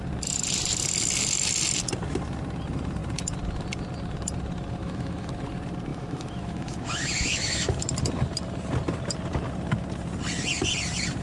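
Spinning reel being cranked in short bursts of whirring as a big catfish is wound in with little resistance. Under it is a steady low rumble, with a few light knocks.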